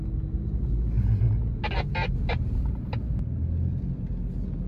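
4x4 engine and drivetrain running steadily under load in four-wheel high on a muddy trail, heard from inside the cab as a low rumble. A few short sharp sounds come about two to three seconds in.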